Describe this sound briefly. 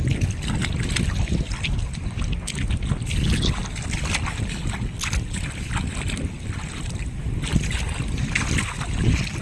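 Wind buffeting the microphone in an uneven low rumble, over moving seawater, with scattered small knocks and splashes.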